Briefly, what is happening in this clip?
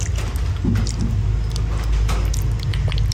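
Metal spoon scooping the soft embryo and yolk out of a boiled balut (fertilized duck egg) in its shell. Many scattered sharp clicks of the spoon against the shell mix with soft, wet squishing.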